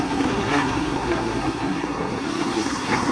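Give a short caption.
CAT 312BL excavator's diesel engine running steadily with a constant hum.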